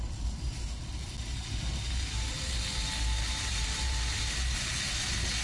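Slices of Korean beef sirloin sizzling on a hot grill pan, a fine hiss that grows steadily louder after the meat is laid down.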